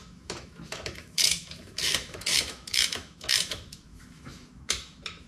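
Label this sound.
ratchet wrench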